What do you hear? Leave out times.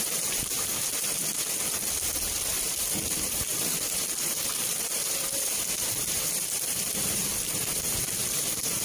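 Steady rain falling on grass and a concrete path, a constant even hiss.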